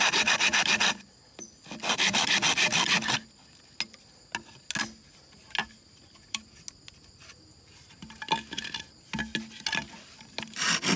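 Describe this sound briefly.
A hand saw cutting through a green bamboo tube in quick rasping strokes. The sawing comes in runs.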